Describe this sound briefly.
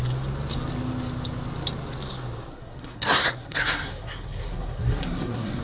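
Pickup truck engine running, heard from inside the cab as the truck is driven slowly, its pitch rising and falling a few times.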